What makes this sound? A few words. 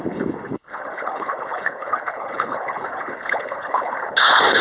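water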